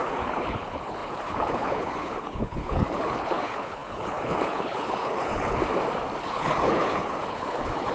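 Small sea waves washing onto the shore, the rush swelling and ebbing every couple of seconds, with some wind buffeting the microphone.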